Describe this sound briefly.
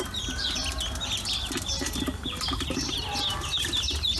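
A brood of about a dozen newly hatched ducklings peeping.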